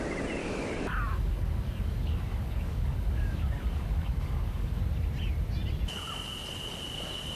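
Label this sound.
birds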